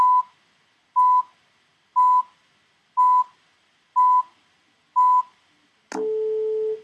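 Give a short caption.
Computer countdown beeps from PwnageTool's DFU-mode guide, timing the iPod's button presses.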